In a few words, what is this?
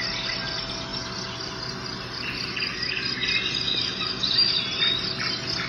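crickets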